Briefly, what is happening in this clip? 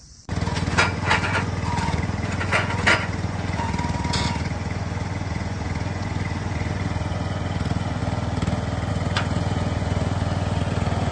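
Engine of a Sasaki NU425 ride-on garlic planter running steadily as the machine drives on its rubber crawler tracks.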